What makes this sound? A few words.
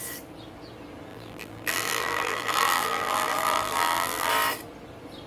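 bench grinder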